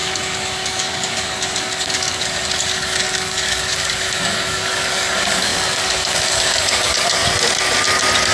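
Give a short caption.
Piko G-scale garden railway train running past on its track: a small electric motor whine with quick clicking of wheels over the rails.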